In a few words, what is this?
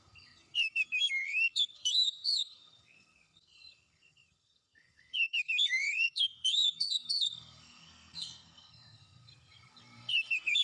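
magpie-robin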